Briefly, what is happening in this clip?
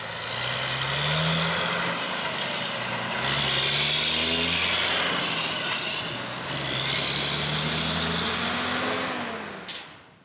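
Diesel semi-truck pulling away and accelerating up through the gears. The engine note climbs and drops back with each of several upshifts.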